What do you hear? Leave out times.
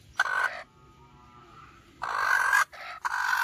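Broody hens sitting on their eggs, calling again and again in short calls.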